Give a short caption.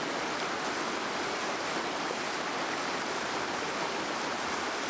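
River whitewater rapid rushing steadily, a loud, even churning of water with no breaks.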